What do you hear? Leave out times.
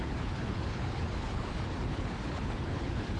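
A car driving at highway speed on wet pavement, heard from inside the cabin: steady tyre and road noise with wind.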